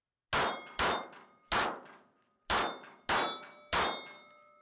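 Six 9mm shots from a Canik TP9SFX pistol, irregularly spaced over about three and a half seconds, each followed by steel target plates ringing from the hits, the ringing fading after the last shot.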